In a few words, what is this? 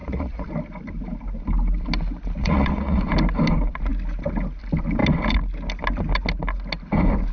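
kayak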